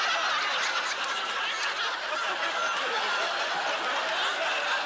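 Studio audience laughing, a steady crowd laugh.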